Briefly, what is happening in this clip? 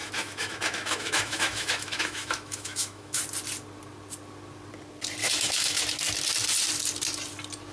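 Serrated knife sawing back and forth through a baked biscotti loaf, a quick run of rasping strokes.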